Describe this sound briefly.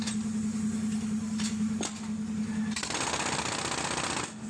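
Pneumatic jackhammer with its air hose, its chisel bit hammering into a concrete lane surface in three bursts.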